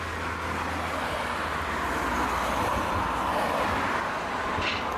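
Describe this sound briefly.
Farm tractor engines running steadily.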